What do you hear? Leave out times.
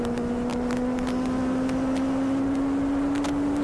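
Motorcycle engine running under steady throttle at road speed, its pitch slowly rising.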